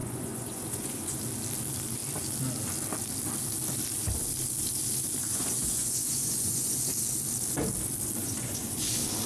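Food frying and sizzling on a hot griddle, the hiss swelling over the first few seconds and staying strong. There are a couple of light clicks, about four and eight seconds in.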